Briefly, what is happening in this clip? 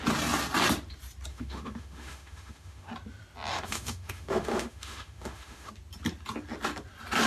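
Cardboard shipping box being slit open with a utility knife and shifted about on a workbench: irregular scraping and rustling of cardboard, with a few sharp knocks.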